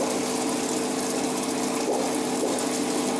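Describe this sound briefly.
Aquarium pump humming steadily, with water bubbling and a few faint clicks scattered through.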